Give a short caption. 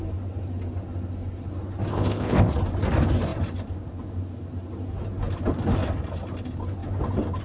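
Excavator's diesel engine running steadily, heard from inside the cab.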